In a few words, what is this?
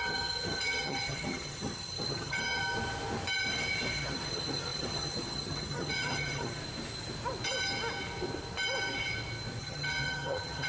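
steam locomotive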